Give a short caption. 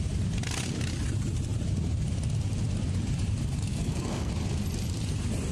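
A dense pack of motorcycles running at low parade speed, their engines blending into a steady, loud rumble.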